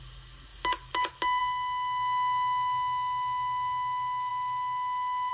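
A steady test tone from the Channel Master 6514 transistor radio's speaker: the audio modulation of a 455 kHz test carrier injected at the converter transistor, coming through the radio's IF and audio stages strongly. The tone cuts in twice briefly about half a second in, then holds steady.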